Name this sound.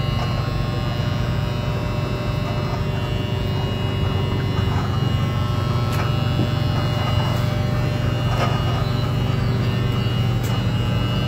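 machinery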